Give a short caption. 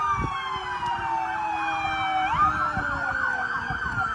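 Police car sirens wailing, overlapping.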